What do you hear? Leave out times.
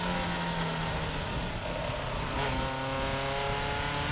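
Vintage Triumph race car's engine heard from the open cockpit, over steady wind and road rush.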